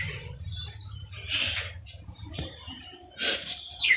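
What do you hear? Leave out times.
Caged finches chirping.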